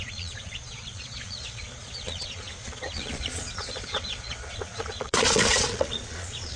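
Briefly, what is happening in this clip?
Farmyard fowl clucking in a scatter of short calls over a steady low hum.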